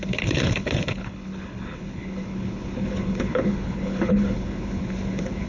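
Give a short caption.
Handling noise of a clear braided plastic hose and its barbed fitting being moved around an engine bay and against the air-intake duct.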